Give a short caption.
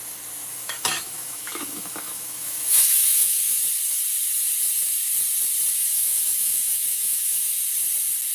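Aluminium stovetop pressure cooker with a weighted valve, heating on a burner: a low steady hiss with a few small clicks and pops.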